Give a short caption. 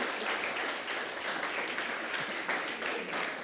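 Studio audience applauding, many hands clapping at once.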